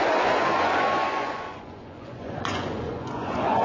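Stadium crowd noise that drops away briefly about two seconds in, then a single sharp crack of a metal baseball bat hitting a pitch, sending up a pop fly.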